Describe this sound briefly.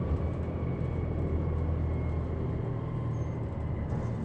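KiHa 187 series diesel railcar's engine and driveline heard inside the passenger cabin: a deep engine drone under a thin, high-pitched whine, apparently from the transmission gears.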